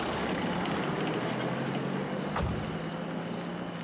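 A car engine idling steadily, with a car door slammed shut once about two and a half seconds in.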